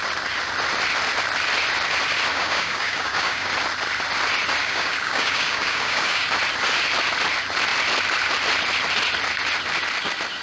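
Steady rush of wind and road noise on the microphone of a camera riding on a moving motorcycle, with the motorcycle's engine running low underneath. It eases a little near the end.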